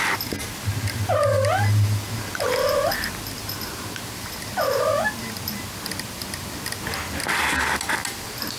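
A domestic cat giving three short calls, each dipping then rising in pitch, as it watches a moth it wants to catch. Two brief bursts of rustling noise, one near the start and one about seven and a half seconds in, are louder than the calls.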